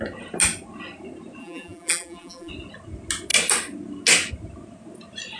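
Metal fork and spoon clinking and scraping against ceramic dinner plates while eating rice: several sharp separate clinks, a quick cluster of them a little past the middle.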